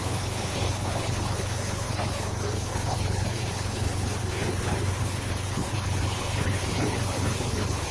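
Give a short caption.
Pressure washer spraying a water jet into a car's engine bay: a steady hissing spray over the pressure washer's constant motor hum.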